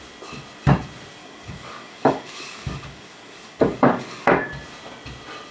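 Wooden rolling pin rolling out roti dough on a floured countertop, knocking against the counter about five times with softer rubbing and tapping between.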